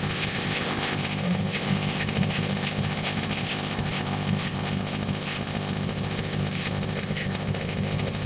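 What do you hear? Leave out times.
Multi-engine modified pulling tractor running at full throttle during a pull, its engine note rising and falling.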